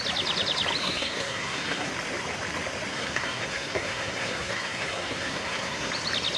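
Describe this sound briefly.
Small rocky stream splashing steadily over a low cascade into a shallow pool.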